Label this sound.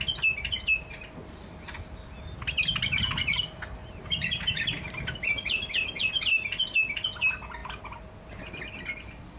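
bulbul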